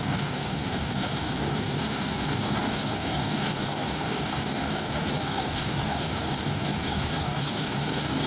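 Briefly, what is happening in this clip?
GAM paddy combine harvester running while it cuts a rice crop, its engine and machinery a steady drone that slowly grows louder as the machine comes closer.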